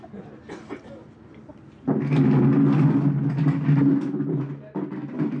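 A motor vehicle engine running close by, starting suddenly about one and a half seconds in as a steady low hum for about three seconds, then easing off.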